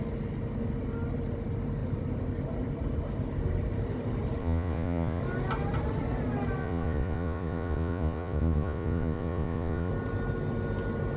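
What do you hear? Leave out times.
Steady construction-site machinery rumble with a constant mid-pitched hum.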